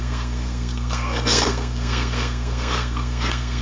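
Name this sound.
chewing cereal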